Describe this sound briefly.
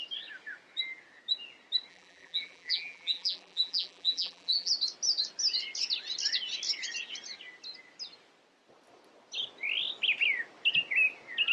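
Songbirds singing.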